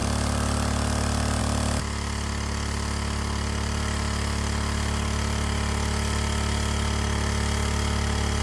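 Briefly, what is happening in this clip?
Small engine-driven portable water pump running steadily, with water gushing from its outlet hose. The sound shifts abruptly in loudness and tone a few times.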